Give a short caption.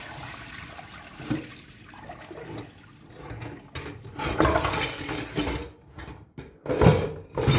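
Kitchen tap water running and splashing into a sink while gas-stove pan-support grates clatter and knock against a plastic basin as they are rinsed.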